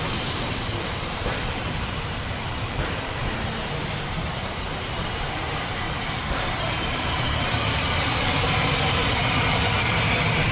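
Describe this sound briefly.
Steam traction engine running with escaping steam.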